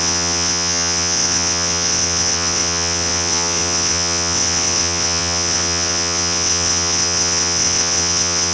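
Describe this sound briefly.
A steady, unbroken high-pitched chorus of insects, with the rushing of a shallow stream flowing over rocks beneath it.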